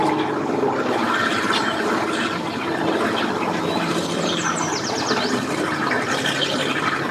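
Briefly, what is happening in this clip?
Bass boat's outboard motor running at low speed in reverse, its propeller churning the water as the boat backs off its trailer.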